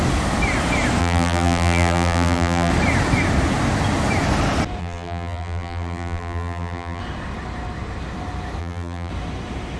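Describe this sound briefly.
Street traffic noise fading in and building to a steady rush of passing vehicles, with short high chirps now and then.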